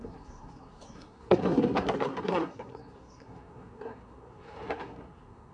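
A Kawasaki GPz900R front fork leg being pumped over a plastic drain bowl, old fork oil gushing and spluttering out in a loud burst about one and a half seconds in and a weaker one later. Faint bird chirps in the background.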